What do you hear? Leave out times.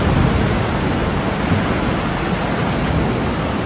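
Sea surf washing and breaking against rocky ledges in a steady rush, with wind buffeting the microphone.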